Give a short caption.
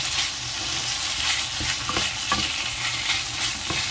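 Pork pieces and red curry paste sizzling in a nonstick frying pan while a wooden spatula stirs and scrapes through them, with irregular clicks and knocks of the spatula against the pan.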